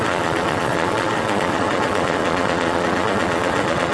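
Poulan Pro push mower's small engine idling steadily, running on gasoline vapor fed through a hose into its intake instead of through its worn-out carburetor.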